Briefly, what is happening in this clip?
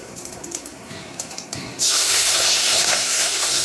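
Cumin and ajwain seeds crackling faintly in hot oil for a tadka.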